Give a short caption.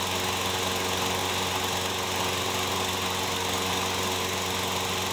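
Craftsman push mower's Briggs & Stratton ReadyStart engine cold-started with the key.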